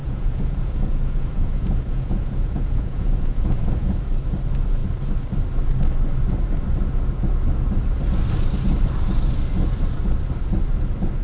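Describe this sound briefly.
Steady low rumble of a car driving along a road, its engine and tyre noise heard from inside the cabin.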